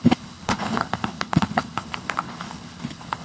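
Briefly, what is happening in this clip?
Paper backing sheets being peeled and crinkled off sticky sand-art boards: soft, irregular crackling and tearing rustles.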